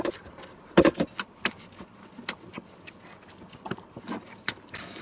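Metal bowls and a spatula knocking and scraping: a couple of louder knocks from a stainless mixer bowl being emptied into a steel mixing bowl, then light scattered clicks as a spatula folds whipped cream into the bowl.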